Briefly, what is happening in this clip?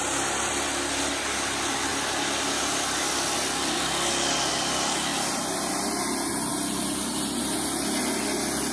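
Old Farmall tractor powered by a Harbor Freight Predator 212, a 212cc single-cylinder four-stroke engine, running under load as the tractor drives.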